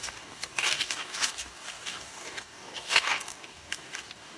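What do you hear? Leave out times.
Footsteps and the rustle of leaves and undergrowth as a person walks through brush, in uneven crackling bursts.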